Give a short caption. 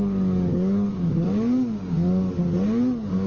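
Arctic Cat Alpha One snowmobile's two-stroke engine running under load through deep powder.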